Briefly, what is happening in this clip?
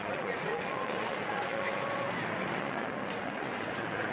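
Dense city street noise: steady traffic with indistinct voices mixed in, and short higher tones now and then.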